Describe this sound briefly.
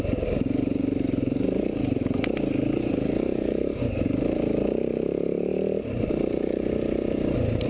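Enduro dirt bike's single-cylinder engine running along a trail, its note rising and easing with the throttle. There are occasional clattering knocks from the bike over rough ground.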